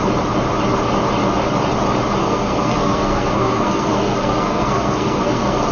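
Monarch lathe running steadily, its motor and gearing giving an even hum, while a radius tool takes a light hand-fed finishing cut across the groove of a heat-treated 4140 steel sheave to blend the radius.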